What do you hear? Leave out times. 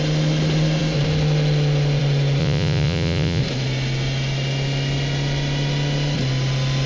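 BMW S1000XR's inline-four engine running on the road, mostly holding a steady note with several sudden drops in pitch.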